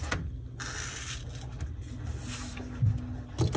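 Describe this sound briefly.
A cloth wipe rubbing back and forth over an iPad Pro's glass screen, with hands handling the glass panel. A few sharp knocks.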